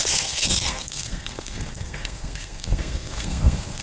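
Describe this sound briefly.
Small open wood fire crackling.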